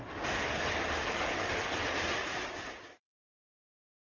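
A hissing rush of noise, about three seconds long, that starts and cuts off abruptly, with a faint fluttering in the top.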